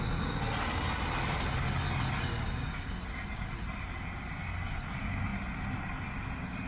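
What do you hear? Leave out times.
Articulated city bus driving past.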